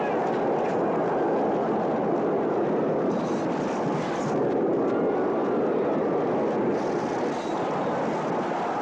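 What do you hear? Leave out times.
Chariot race: a continuous loud rumble of galloping horse teams and chariot wheels on the track, with crowd cheering mixed in.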